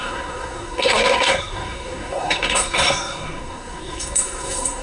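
Almonds, pumpkin seeds and sunflower seeds pushed off a plate with a spatula, dropping into a stainless steel grinder jar and clinking against the metal in about four short bursts, each leaving a brief metallic ring.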